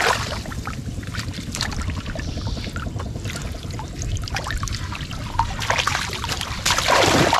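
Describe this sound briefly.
Shallow muddy water splashing and sloshing in irregular bursts as hands and feet churn it while groping for fish.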